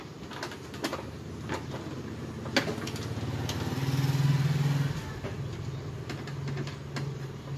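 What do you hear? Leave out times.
Scattered small clicks and knocks of a screwdriver prying at the plastic casing of an Epson L3110 printer.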